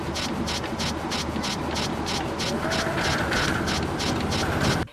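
Ride-on miniature steam locomotive puffing steadily at about four to five exhaust chuffs a second; the sound cuts off abruptly near the end.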